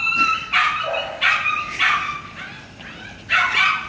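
Small dog barking and yapping, about five high-pitched barks in a row.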